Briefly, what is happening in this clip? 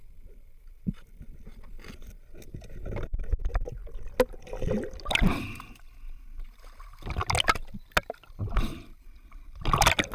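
Water sloshing, splashing and bubbling heard from a camera held underwater during night spearfishing, with knocks on the camera.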